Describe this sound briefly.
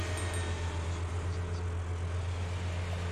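New Holland 8080 combine harvester running close by, its diesel engine and threshing and straw-chopping machinery droning steadily as it discharges chopped wheat straw onto a heap.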